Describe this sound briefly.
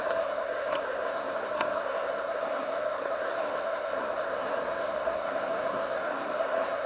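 Steady whir of a kitchen ventilation fan with a constant mid-pitched hum. A few light clicks of wooden chopsticks on the counter and a dish.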